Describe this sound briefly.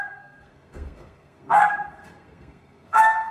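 West Highland White Terrier barking at a gate to greet its owner coming home.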